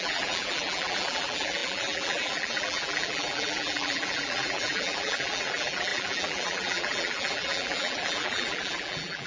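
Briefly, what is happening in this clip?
Band sawmill machinery running steadily, a low drone under a high whine.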